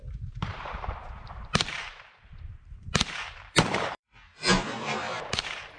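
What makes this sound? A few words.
pistol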